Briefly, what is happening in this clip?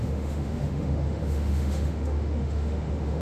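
ThyssenKrupp passenger elevator car travelling upward, with a steady low rumble and hum from the ride.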